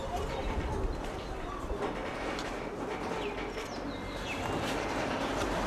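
Outdoor background of birds chirping and calling at intervals over a steady ambient hum, with a dove-like cooing among them.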